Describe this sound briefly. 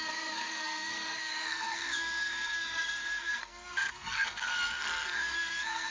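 Hand-held rotary tool with a cutting-guide base running at high speed, its thin bit cutting through plywood: a steady high whine.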